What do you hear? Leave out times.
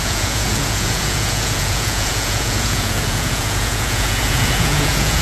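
Heavy rain pouring steadily, with a low, steady engine hum underneath.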